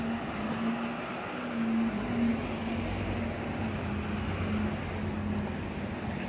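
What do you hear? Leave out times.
Road traffic.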